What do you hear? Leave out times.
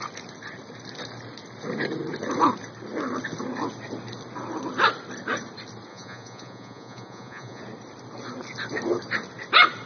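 A dog and puppies yipping and barking in rough play, in short scattered bursts.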